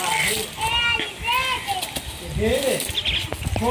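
People's voices talking in short phrases, somewhat distant and not close to the microphone; no donkey braying is heard.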